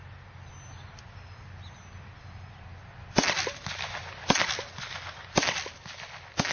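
Blank-firing replica of a Colt Government 1911 firing four 9mm PA blanks about a second apart, starting about halfway through. Each shot is a sharp crack followed by a short echo.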